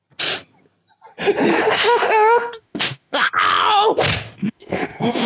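Men groaning and crying out without words in a staged struggle, with three sharp slap-like hits between the cries.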